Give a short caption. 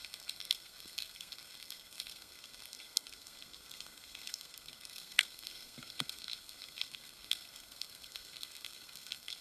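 Underwater ambience in the sea.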